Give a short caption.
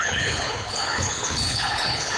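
Basketball game on a hardwood gym court: a ball bouncing as it is dribbled, short high-pitched sneaker squeaks, and indistinct voices, all echoing in the large hall.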